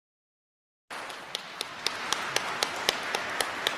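Audience applause that starts about a second in, with sharp claps at a steady pace of about four a second.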